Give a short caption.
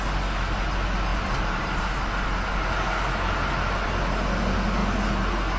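Steady road and engine noise heard from inside a moving vehicle's cabin.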